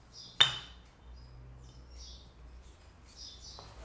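A single sharp metallic clink with a short ring, about two-thirds of a second in, from the small turned copper and aluminium parts of a flint-knapping tool kit being handled on the bench. After it come a few faint high chirps over a low hum.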